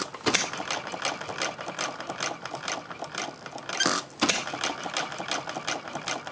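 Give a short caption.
Half-scale Olds hit-and-miss gas engine: a few isolated clicks.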